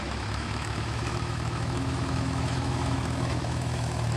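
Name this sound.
tractor engine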